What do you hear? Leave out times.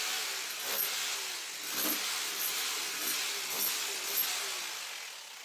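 Corded electric power tool chipping old plaster off a brick wall.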